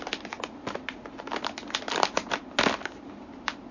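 Plastic snack bag of cotton candy crinkling as it is picked up and handled: a quick run of sharp crackles that thins out after about three seconds.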